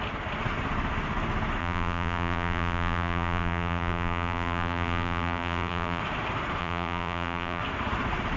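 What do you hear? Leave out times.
Royal Enfield Thunderbird's single-cylinder engine running steadily as the motorcycle cruises along a road.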